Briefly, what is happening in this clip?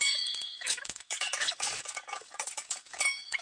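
Metal clinking and a ratchet wrench clicking in runs as a threaded adapter is screwed into the valve port of a steel 100 lb propane tank, with a couple of short metallic rings.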